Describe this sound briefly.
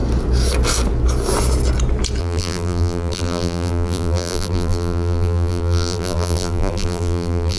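Close-miked biting, chewing and lip-smacking of spicy crayfish tails in sauce: many short clicks and smacks over a steady low hum.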